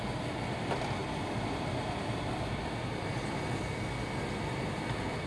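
Steady rushing background noise, with a light knock about half a second in and a sharp clack near the end.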